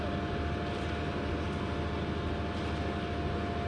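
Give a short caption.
A ready-mix concrete mixer truck running at a pour, its engine and turning drum making a loud, steady noise with a steady whine through it as concrete comes down the chute.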